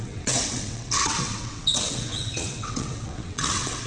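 Sharp pops of pickleball paddles striking the hollow plastic ball, with balls bouncing on the wooden floor, several times at irregular intervals and ringing briefly in a large hall, over a steady low hum.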